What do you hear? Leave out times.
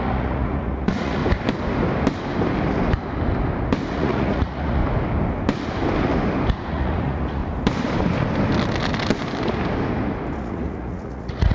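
Aerial firework shells bursting in quick succession.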